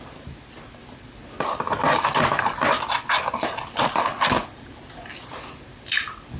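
Crispy fried chicken being bitten and chewed close to the microphone: a quick run of crunches for a few seconds, then one more crunch near the end.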